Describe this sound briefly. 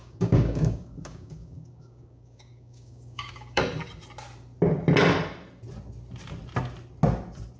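Scattered clicks and knocks of steel water-pump pliers and wood as pins are worked out of the joints of an old wooden doll bed and the loose parts are handled, over a steady low hum.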